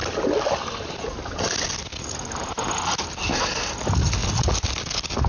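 Water sloshing and trickling at the shore, with scattered clicks and a few low knocks, as a hooked bluefish is brought in from the water.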